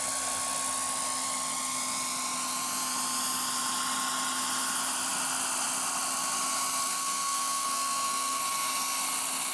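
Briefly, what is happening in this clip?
Turbine engine and rotor of a large radio-controlled scale Sikorsky S-64F Skycrane helicopter running: a steady high whine over a rushing hiss.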